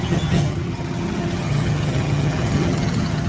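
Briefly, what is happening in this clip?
Diesel engine of a compact loader running at working throttle.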